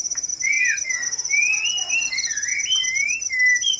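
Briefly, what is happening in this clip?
White-rumped shamas (murai batu), a courting male and female, calling back and forth in short rising and falling whistled phrases that come in quick runs with brief gaps. A steady high cricket trill runs underneath.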